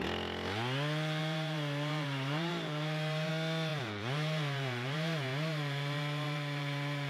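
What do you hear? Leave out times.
Two-stroke chainsaw running at high revs while bucking a felled log. Its pitch repeatedly sags and recovers as the chain bites into the wood and is eased off.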